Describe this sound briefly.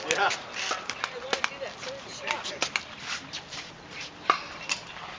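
Pickleball rally: paddles striking a plastic pickleball, sharp pops at irregular intervals.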